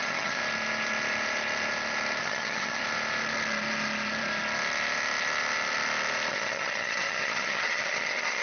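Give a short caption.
BMW R nineT's air/oil-cooled boxer twin running at cruising speed. Its pitch dips and recovers a few times as the throttle changes, over steady road and wind noise.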